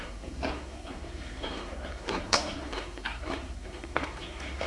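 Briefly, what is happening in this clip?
Close-up mouth sounds of a man eating black bean noodles: chewing, wet smacks and slurps of noodles drawn in from a fork, a steady run of short clicks.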